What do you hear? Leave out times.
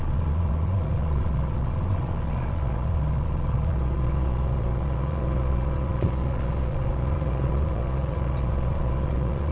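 Small fishing boat's engine running steadily with a constant low hum, while the pot hauler winds in the rope of a string of lobster pots.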